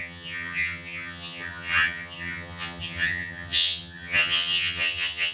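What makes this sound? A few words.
budgerigar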